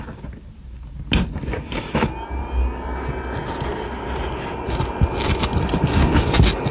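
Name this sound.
cooling fan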